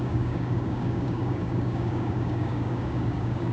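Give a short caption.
Steady rumble of a moving car heard from inside its cabin: an even low drone of road and engine noise that holds the same level throughout.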